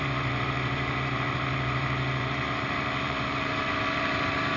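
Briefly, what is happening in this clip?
Paramotor engine and propeller running steadily in flight, holding a near-constant pitch.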